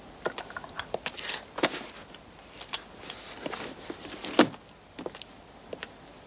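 Someone moving about and handling stacks of bundled paper files: scattered footsteps and knocks with rustling paper, and one sharper thud a little under four and a half seconds in.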